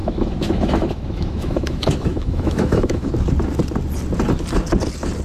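Box truck driving, its engine a steady low drone under a constant clatter of rattles and knocks from the truck body.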